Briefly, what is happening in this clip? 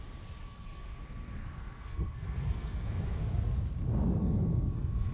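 Wind buffeting the microphone of a camera on a paraglider in flight.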